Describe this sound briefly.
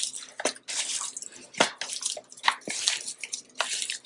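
Gloved hands mixing and turning seasoned raw pork chops in a plastic bowl, rubbing the seasoning in.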